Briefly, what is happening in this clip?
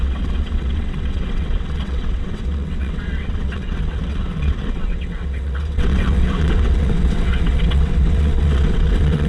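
Cockpit noise of a Piper Navajo's twin piston engines and propellers, a steady low drone during the landing roll.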